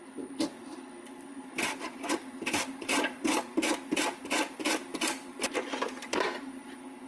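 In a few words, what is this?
tap water, knife chopping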